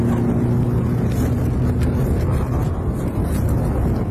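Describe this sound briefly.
A loud, steady low roar of outdoor noise.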